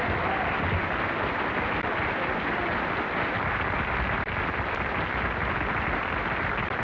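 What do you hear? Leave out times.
Studio audience applauding steadily, a dense, even patter of clapping that holds for the whole stretch.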